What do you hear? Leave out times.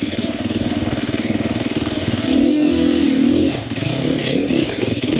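2021 Sherco 300 SEF single-cylinder four-stroke dirt bike engine, revving up and down again and again as it is ridden over rocky trail, with occasional sharp knocks.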